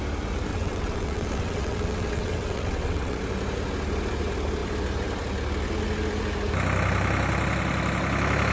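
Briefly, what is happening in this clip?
A blue farm tractor's engine running steadily at idle, heard from the driver's seat.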